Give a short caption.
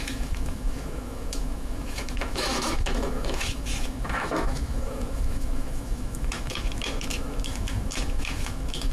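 Hands working sealed lead-acid battery cases and insulated spade connectors: a steady run of small plastic clicks and taps as the cables are pushed onto the terminals.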